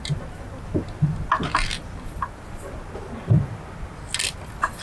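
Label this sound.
spray paint can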